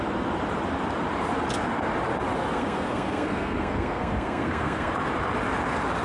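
Steady outdoor street noise, a dense even hiss and rumble with a few faint clicks.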